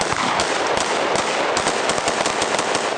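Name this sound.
gunfire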